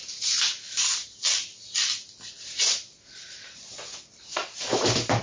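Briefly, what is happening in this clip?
Glossy magazine paper being torn and handled.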